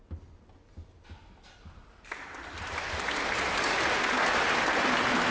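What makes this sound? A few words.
audience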